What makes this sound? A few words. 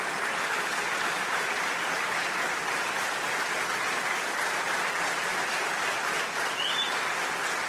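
applause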